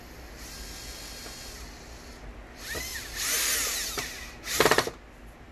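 Power drill driving screws into a vacuum cleaner's bottom plate in three short runs, its motor whine rising and falling in pitch as the trigger is worked. The last run, near the end, is the loudest.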